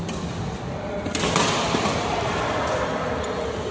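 Badminton doubles rally: sharp racket hits on the shuttlecock, two of them about a second apart, with voices in the background.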